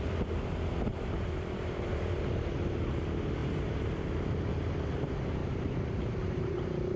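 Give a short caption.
Small engine of a homebuilt reverse trike running steadily at road speed under heavy wind noise.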